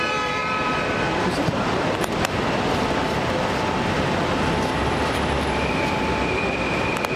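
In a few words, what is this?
horn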